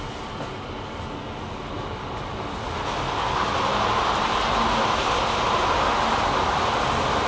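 Inclined elevator cabin running along its sloped track, a steady rumbling hiss that grows louder about three seconds in.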